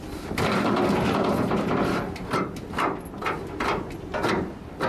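A polar bear struggling inside a steel culvert trap: a long scraping rush, then a run of short rhythmic strokes about two a second.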